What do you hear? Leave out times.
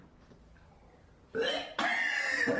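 A man belching and gagging on a revolting blended drink.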